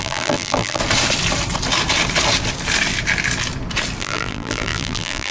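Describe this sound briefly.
Plastic bag crinkling and rustling as it is worked around a glass jar of salad, in long dense stretches of fast crackling.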